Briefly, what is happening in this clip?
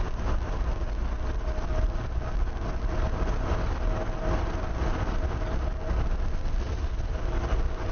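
Denver airport's rubber-tyred automated underground train running through a tunnel, heard from inside the car.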